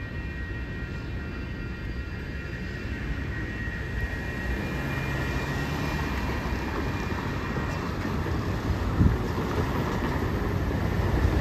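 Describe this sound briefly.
Union Pacific freight train of tank cars rolling past.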